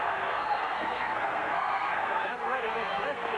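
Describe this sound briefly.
Boxing arena crowd shouting and cheering, many voices overlapping into a continuous din. It comes through a narrow-band old broadcast recording with a low steady hum.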